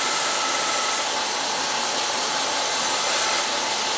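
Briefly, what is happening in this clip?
Belt grinder running, its abrasive belt grinding a steel piece held against it: a loud, steady hiss with a faint steady whine.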